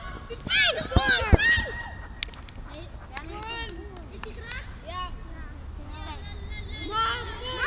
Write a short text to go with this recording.
schoolklas speelt voetbal, schoolchildren playing soccer